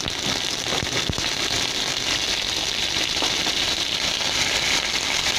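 Raw shrimp, freshly added, sizzling in hot oil in a frying pan with browned garlic and onions: a steady frying hiss with a few sharp pops of spitting oil.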